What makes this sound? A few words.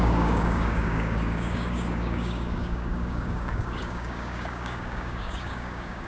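car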